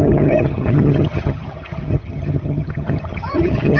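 Wind rumbling on the microphone at the water's edge, loudest in the first second and easing off in the middle, with a few short voice sounds.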